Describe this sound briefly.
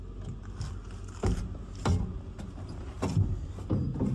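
A few scattered knocks and clunks of someone moving about in a truck cab.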